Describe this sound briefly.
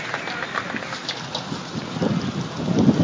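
Wind buffeting the microphone.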